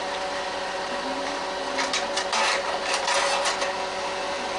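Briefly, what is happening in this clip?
Slide projector running: a steady fan and motor hum.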